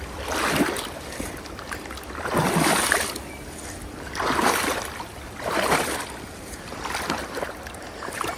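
Shallow river water sloshing and splashing at the bank in surges every second or two, over a steady low rumble.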